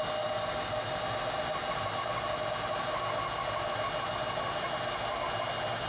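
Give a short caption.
Bandsaw running with a 3/4-inch blade, slowly resawing a board into thin veneer at a steady feed: an even, unbroken machine sound with the blade working through the wood.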